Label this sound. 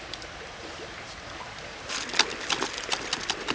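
scraping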